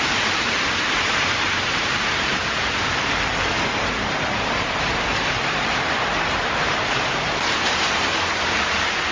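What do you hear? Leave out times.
Steady loud rush of heavy rain, heard from inside a concrete road tunnel.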